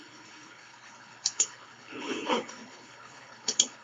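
Computer mouse clicks, quiet and sharp: a quick pair about one and a half seconds in and another pair near the end, with a fainter, softer sound between them.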